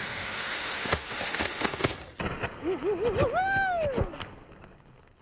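A row of small fountain fireworks hissing steadily as they spray sparks, with a few sharp cracks. After a sudden cut about two seconds in, a warbling whistle rises and falls several times and ends in one long arching tone, then the sound dies away.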